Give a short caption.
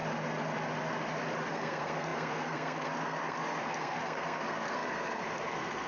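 O gauge model freight cars rolling over three-rail track: a steady rumble and clatter of wheels.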